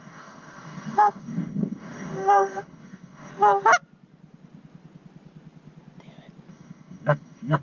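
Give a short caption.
Canada geese honking: many short, sharp single honks and clucks.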